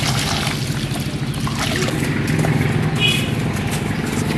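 Water pouring and splashing into a metal basin while a devil ray is washed in it, easing off after a couple of seconds, over a steady low mechanical hum. A short high chirp comes about three seconds in.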